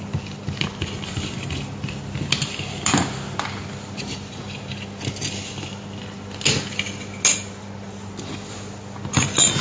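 Small, separate clicks and taps of a plastic remote-control case and its circuit board being handled, as screws are undone and the board is pried out of the housing. The two loudest clicks come around the middle, then a close pair a little later.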